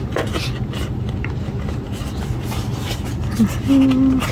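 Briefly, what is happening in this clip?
Hands handling and opening a boxed CD album package: rustling and rubbing of card and plastic.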